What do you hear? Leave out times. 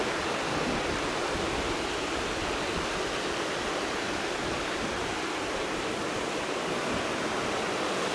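Mountain river rushing over rocks and small cascades: a steady, loud hiss of flowing water.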